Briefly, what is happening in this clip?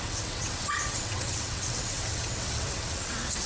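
Miniature Pinscher puppies at play, giving a few brief high yips.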